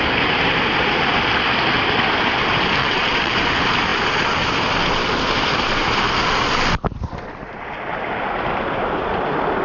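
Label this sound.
stream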